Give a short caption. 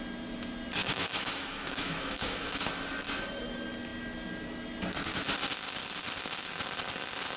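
MIG welder arc welding steel.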